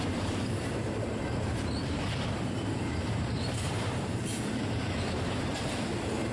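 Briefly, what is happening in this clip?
Intermodal freight train's well cars and trailer-carrying flatcars rolling past, a steady loud rumble of steel wheels on rail with occasional clicks.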